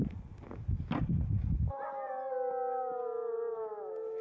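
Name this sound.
dog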